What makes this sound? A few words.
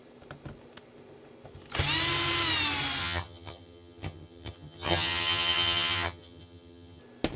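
power drill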